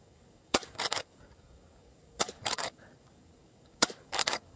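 Umarex Zelos .22 bullpup PCP air rifle fired three times, about a second and a half apart, each shot a short sharp crack followed a fraction of a second later by a softer clatter.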